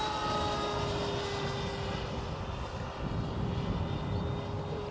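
Electric ducted fan of a de Havilland DH-112 Venom RC jet model, 6S-powered, whining steadily as it flies past, its pitch sagging slightly in the middle.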